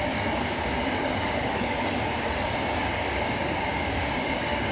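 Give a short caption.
Freight train wagons rolling past at speed: a steady noise of steel wheels on rail throughout.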